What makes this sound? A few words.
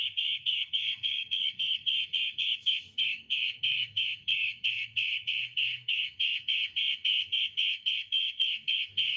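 songbird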